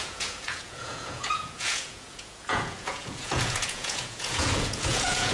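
Hydraulic trolley jack being worked to let the car down: its long handle turned and shifted, giving a sharp metallic click about two and a half seconds in, then several knocks and scrapes.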